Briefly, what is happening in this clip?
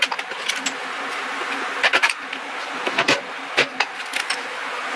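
Bench chisel being tapped down into the waste between dovetails in a cypress board, chopping it out.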